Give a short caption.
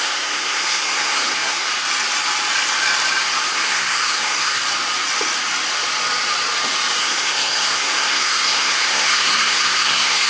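Model train running on the layout: the small electric motor of a model locomotive whines steadily with several high tones.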